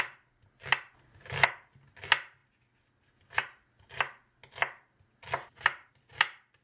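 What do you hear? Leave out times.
Kitchen knife cutting onion and green onion on a wooden cutting board, each stroke ending in a sharp knock of the blade on the board.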